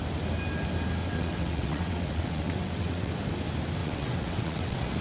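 Steady city street noise: distant traffic over wet roads with a low hum underneath. A faint, high-pitched squeal comes in about a second in and fades out about a second before the end.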